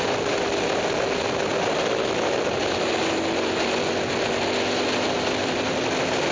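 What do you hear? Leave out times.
Moto Morini 350 V-twin racing motorcycle engine at racing revs, its pitch climbing and falling as it is ridden hard.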